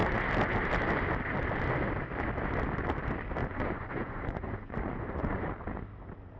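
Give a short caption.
Wind buffeting the microphone on a moving sport motorcycle, with the bike's engine running underneath.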